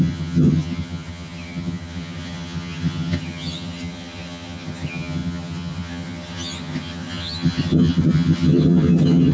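Small birds chirping faintly now and then, with a low irregular rumble of wind on the microphone, strongest in the last two seconds.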